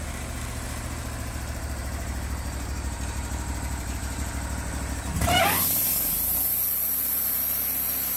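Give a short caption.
Wood-Mizer portable bandsaw mill's engine idling with a low steady rumble.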